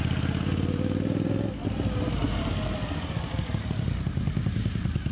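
Suzuki TL1000S V-twin engine, freshly rebuilt, riding past close by at low speed. It is loud and steady at first, drops in level about two seconds in as the bike moves off, then keeps up an uneven pulsing low-speed beat.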